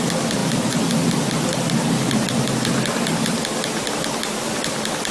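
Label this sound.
phone button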